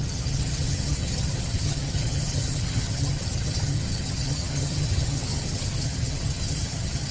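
Steady low rumble of an idling engine, with a steady high hiss over it.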